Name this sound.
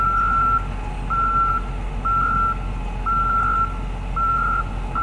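backup alarm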